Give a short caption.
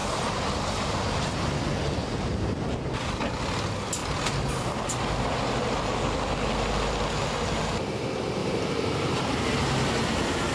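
Heavy goods lorries and other traffic passing close by on a busy main road: steady, loud engine and tyre noise, with the sound changing abruptly a few times.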